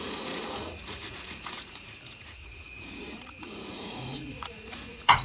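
Indian cobra hissing in breathy stretches as it is handled, with two sharp metallic knocks from the snake tongs near the end.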